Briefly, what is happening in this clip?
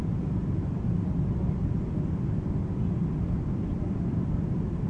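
Steady cabin noise inside an Ilyushin Il-96-300 airliner descending on approach, heard from a seat over the wing: a low rumble of its Aviadvigatel PS-90A turbofan engines and the airflow, with a faint steady whine.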